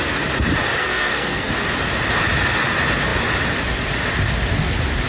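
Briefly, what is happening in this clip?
Typhoon wind blowing hard in gusts with heavy rain, buffeting the microphone.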